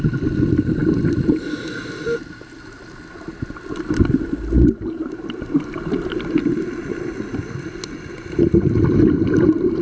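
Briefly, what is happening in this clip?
Scuba breathing heard underwater.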